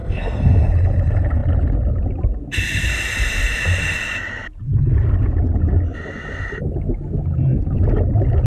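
Scuba diver breathing through an Apeks regulator in an OTS Guardian full-face mask. There is a hissing inhalation about two and a half seconds in and another near the end, and between them a low bubbling rumble of exhaled air.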